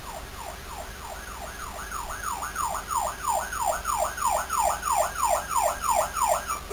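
Fire engine siren in a rapid yelp, about three falling sweeps a second over a low steady hum. It starts abruptly, and near the end it switches to a single rising wail.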